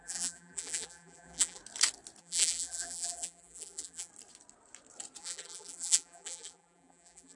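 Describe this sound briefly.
Crisp, flaky oven-baked yufka börek rolls being broken apart by hand.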